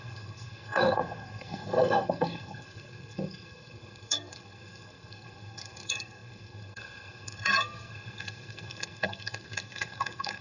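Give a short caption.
Wire whisk and utensils clinking against a glass mixing bowl of raw egg. There are a few sharp, ringing glass clinks.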